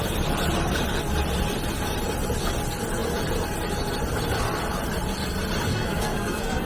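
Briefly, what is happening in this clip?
Shay-type geared steam locomotive of the Alishan Forest Railway (SL21) running with a steady rumble.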